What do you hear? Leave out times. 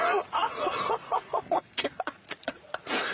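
A man laughing hard in quick breathy bursts, with squealing peaks.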